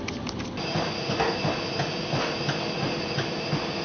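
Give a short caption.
Rail vehicle running.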